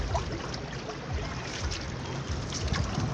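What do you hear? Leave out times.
Shallow stream water trickling steadily over stones.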